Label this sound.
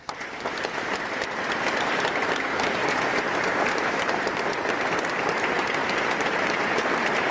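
applause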